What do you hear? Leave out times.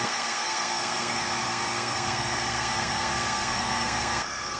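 Outdoor condensing unit of a Sanyo mini split air conditioner running: a steady machine hum with high whining tones.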